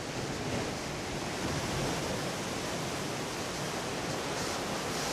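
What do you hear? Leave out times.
Sea surf washing onto a sandy beach with wind, a steady rushing noise that swells and eases slowly.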